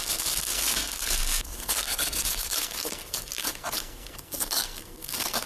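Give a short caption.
Crisp crackling, snapping and tearing as leaves are pulled off a head of iceberg lettuce, uneven and continuous.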